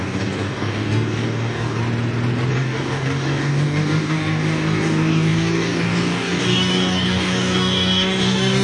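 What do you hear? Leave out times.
International Harvester 1466 pulling tractor's turbocharged diesel engine at full throttle while dragging a sled.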